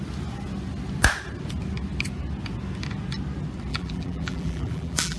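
Screwdriver working the screws of a Brother HE-800B buttonhole machine's lower thread clamp unit: scattered small metal ticks, with one sharp metallic click about a second in and another near the end. A low steady hum runs underneath.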